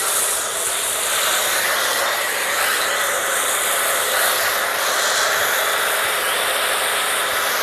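Foam cannon on a Kärcher electric pressure washer spraying steadily with the trigger held: a continuous even hiss of foaming spray, with the pressure washer's motor humming at a steady pitch underneath.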